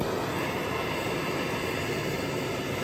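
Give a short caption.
Metabo flat-head angle grinder grinding into a crack in a steel trailer axle, beveling it out before welding, with a steady hiss.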